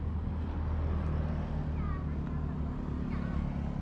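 A motor vehicle engine running with a steady low hum that grows a little louder about a second in. Short high-pitched calls, like children's voices, come in around the middle.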